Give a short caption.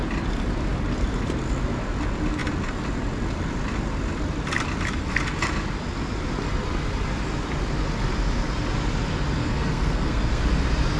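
Steady rumble of road traffic on a city street.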